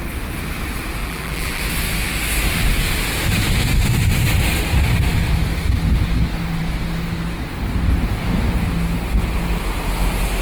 Fugang, Taoyuan County - Intersection
Intersection, traffic noise, Thunder, Train traveling through, Sony PCM D50+ Soundman OKM II
Yangmei City, Taoyuan County, Taiwan